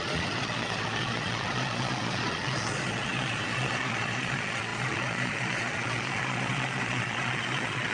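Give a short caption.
Shaft-driven threshing machine running at steady speed while crop is fed in, driven by a Fiat 640 tractor's engine working under a steady load. It is a constant hum under a dense, even rush of threshing noise.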